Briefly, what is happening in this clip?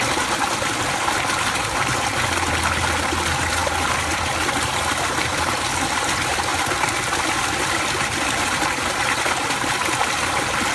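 Steady stream of water pouring from an inlet pipe into a pool, splashing on the surface without a break.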